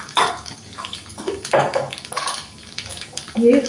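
Black mustard seeds sizzling in hot oil in a small tempering pan, with irregular crackles and pops.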